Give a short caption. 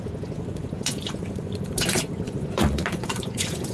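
Irregular drips, small splashes and light knocks as a multi-hook handline with sardines on its hooks is hauled up into a small wooden boat, over a steady low background noise.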